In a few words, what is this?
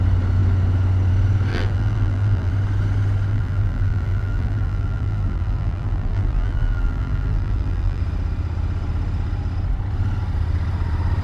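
motorcycle engine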